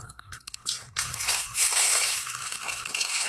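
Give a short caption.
Eating an egg-and-cheese sandwich close to the microphone: bites and chewing, with clinks of a plate and handling noises.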